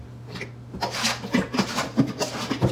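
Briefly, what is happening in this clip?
Raw seasoned chicken pieces being tossed and rubbed by hand in a stainless steel bowl.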